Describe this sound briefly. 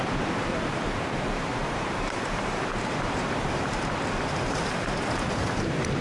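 Open-air golf-course ambience with a steady wash of wind noise.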